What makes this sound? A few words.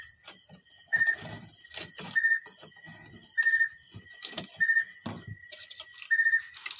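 knife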